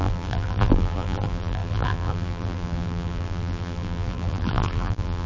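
A sharp knock at the start, then small clicks and rustles as a caught largemouth bass is handled and unhooked, over a steady low rumble.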